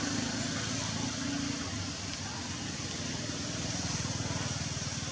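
An engine running steadily, a low pulsing hum over a hiss, like a motorbike idling.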